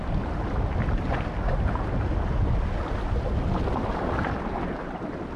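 Wind buffeting the microphone over the wash of sea waves: a steady noisy rush, with a few faint ticks here and there.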